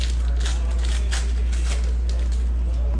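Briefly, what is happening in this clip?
A stack of baseball trading cards being flipped through by hand: quick dry clicks and rustles of card stock sliding against card stock, one after another throughout, over a steady low hum.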